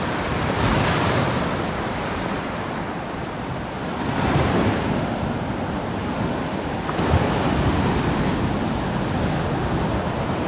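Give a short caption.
Sea waves breaking on a sandy beach.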